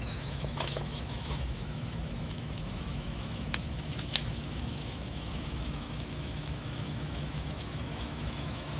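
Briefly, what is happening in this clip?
Atlantic croaker in a wire grill basket sizzling over hot charcoal: a steady hiss with fine crackling as marinade and juices drip onto the coals.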